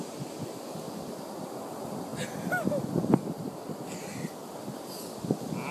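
Wind rumbling on the phone's microphone with surf behind it. A couple of short pitched calls come about three seconds in.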